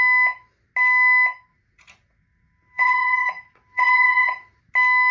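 Fire alarm speaker strobes sounding the temporal-three evacuation tone: loud steady beeps about half a second long in groups of three, with a longer pause between groups. This is the second-stage evacuate signal of the voice evacuation system.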